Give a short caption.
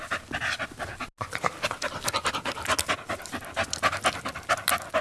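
A dog panting faintly in a quick, steady rhythm.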